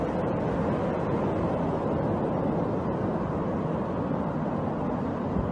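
A distant cargo plane's engines running steadily as it rolls out after landing on an ice runway, heard as a broad, even noise that slowly fades.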